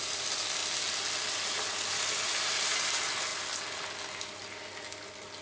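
Stock poured into a hot frying pan of chicken and onions, hissing and sizzling as the liquid hits the hot pan. The sizzle dies down over the last couple of seconds as the pan fills and the liquid cools it.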